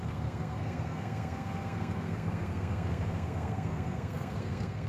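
Engine of a wooden abra water taxi running steadily under way, a low even drone.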